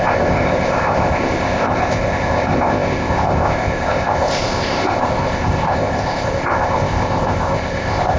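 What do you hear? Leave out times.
Turntable stretch-wrapping machine running.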